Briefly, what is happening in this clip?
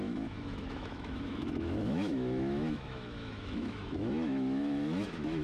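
Enduro dirt bike engine revving up and down over and over as the throttle is worked.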